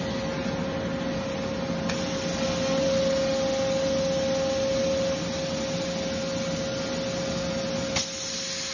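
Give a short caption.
Franklin HD145 x 44 CNC beam drill line running in a steel shop.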